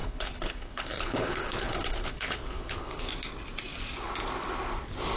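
Light, irregular clicks and soft rustling from handling a monitor light bar's plastic mounting clamp and its braided USB cable.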